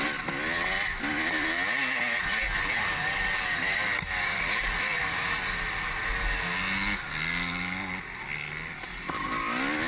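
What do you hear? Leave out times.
Honda CR250 motocross bike's two-stroke single-cylinder engine under hard riding, revving up and down repeatedly as the rider works the throttle and gears.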